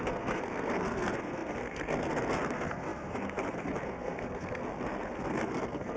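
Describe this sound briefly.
Wind buffeting a camera's microphone during a fast downhill ski run, with skis scraping and chattering over packed snow; the loud rumble surges and dips throughout, with many short crackles.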